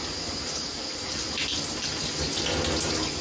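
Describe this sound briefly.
Shower water running.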